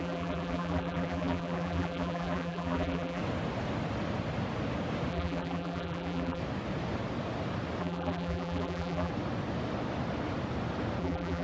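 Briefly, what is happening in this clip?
Steady rush of a cascading waterfall, white water pouring over rock.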